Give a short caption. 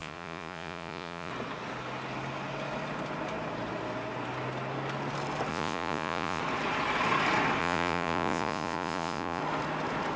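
Car engine and tyre noise heard from inside the cabin while driving slowly through town streets.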